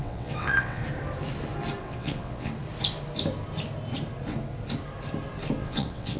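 A screwdriver turning a screw out of the base of a small rusted anvil, with faint clicks, and from about halfway on short high squeaks, about three a second.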